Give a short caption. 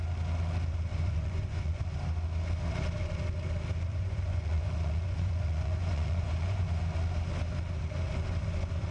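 Kitfox light aircraft's engine and propeller droning steadily in flight, heard from a camera outside the cabin with wind rushing past. The pitch and level hold constant, with no change in power.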